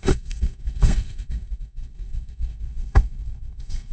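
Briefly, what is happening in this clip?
Plastic laptop case being handled on a table, with the lid closed and reopened: about half a dozen sharp clicks and knocks at irregular intervals over a steady low hum.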